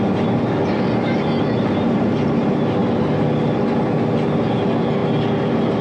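Cabin noise inside a 2012 Gillig BRT transit bus running on the highway: a steady drone from its Cummins ISL 280 straight-six diesel and Allison B400R automatic transmission, mixed with road and tyre noise and a low, even hum.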